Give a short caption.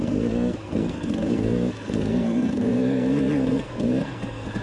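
KTM enduro dirt bike engine running and revving up and down, heard close up from the rider's position, with frequent short knocks and clatter as the bike bumps over rocks and roots.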